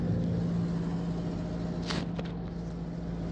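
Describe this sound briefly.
Engine and road noise heard inside the cab of a moving vehicle: the engine runs at a steady note, with a few sharp knocks and rattles from the body over bumps.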